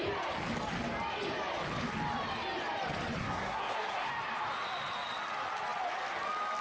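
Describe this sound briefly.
Basketball dribbled on a hardwood gym floor.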